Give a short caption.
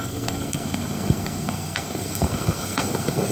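A wood cooking fire crackling under a large pan of boiling beef tripe, with scattered sharp pops.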